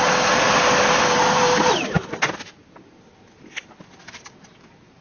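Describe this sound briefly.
A motor-driven workshop machine runs with a loud vacuum-like whir and a steady whine.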